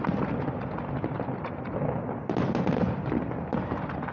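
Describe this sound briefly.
Fireworks display: aerial shells bursting in quick succession, a steady run of bangs and crackles.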